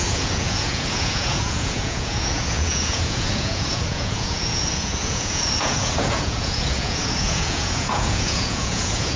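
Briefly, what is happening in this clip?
Electric radio-controlled racing cars running on a carpet track, their motors whining in a high pitch that rises and falls as they speed up and slow down. A few sharp knocks cut through.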